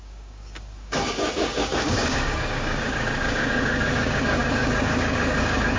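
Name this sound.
diesel engine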